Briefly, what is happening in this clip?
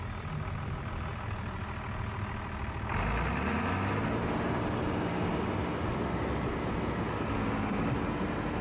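John Deere tractor's diesel engine running steadily.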